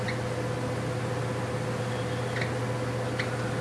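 Dry-erase marker squeaking faintly on a whiteboard in a few short strokes, over a steady low hum.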